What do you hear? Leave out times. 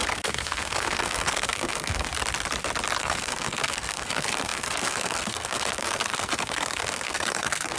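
Rain falling steadily on an umbrella: a dense spray of many small drop taps. A few low rumbles come and go.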